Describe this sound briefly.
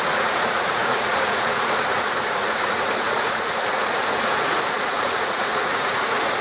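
Small mountain waterfall pouring over rocks into a pool.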